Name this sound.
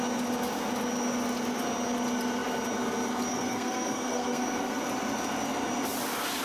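oil press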